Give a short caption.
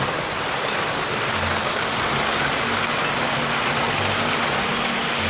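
00 gauge model trains running on the layout: a steady rumble of wheels on track and electric motors.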